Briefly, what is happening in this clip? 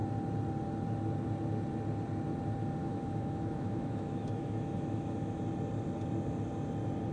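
Boeing 777-200LR's GE90 turbofan engines during the climb after takeoff, heard inside the cabin: a steady drone with a constant whine over it.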